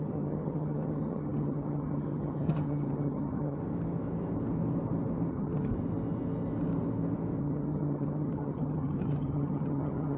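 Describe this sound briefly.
Steady in-car drone of engine and road noise at highway speed, opening with a brief loud horn honk.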